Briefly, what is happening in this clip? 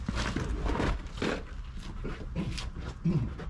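Footsteps on a hard outdoor surface.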